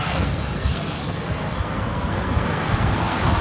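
Wind buffeting the microphone in uneven low gusts, over a steady outdoor noise haze.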